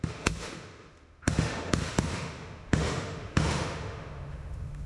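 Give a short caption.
Shotguns firing at driven pheasants.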